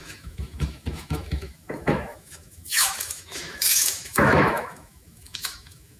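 Masking tape being torn and pressed down onto paper: a series of short rips and rustles, the loudest about two and a half to four and a half seconds in.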